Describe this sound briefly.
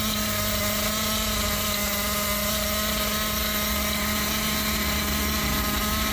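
Kyosho Inferno Neo 3.0 nitro RC truggy's small glow-fuel engine idling steadily at a constant pitch, not revved.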